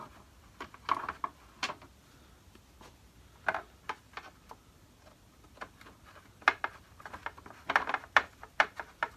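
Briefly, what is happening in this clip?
A long metal screwdriver working slowly at a Hoover Turbo Power upright's green plastic base housing to free a part: irregular clicks, taps and short scrapes of the blade against plastic.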